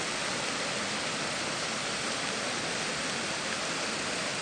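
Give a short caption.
Flood-swollen creek rushing and churning over rocks in a muddy torrent, a loud steady wash of water.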